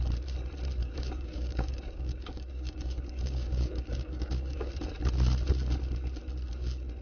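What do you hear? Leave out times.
Mountain bike riding fast down a dirt trail: wind rumbles heavily on the action camera's microphone, while the bike rattles and the tyres scrape and knock over loose ground and bumps in a constant stream of small clicks.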